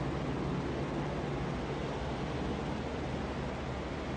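Steady mechanical drone with a rushing-air sound and a low hum, from shop equipment running in the paint shop.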